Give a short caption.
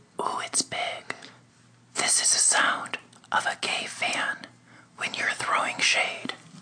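Whispered speech close to the microphone in an ASMR style, in short phrases broken by brief pauses.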